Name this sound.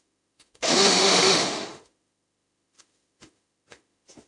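hand blender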